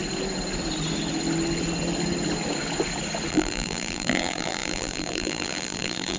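Insects buzzing in one steady, high-pitched tone with a fast, even pulse.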